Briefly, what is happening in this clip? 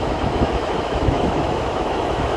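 Steady rushing of a waterfall pouring over its brink in winter, a dense, even wash of water noise.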